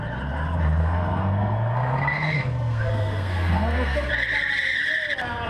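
Mazdaspeed 3's turbocharged four-cylinder engine revving up and back down over about four seconds, with tyre squeal a couple of seconds in and again near the end.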